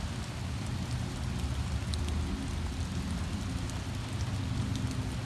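Light outdoor rain: a faint, steady hiss with a few faint drip ticks.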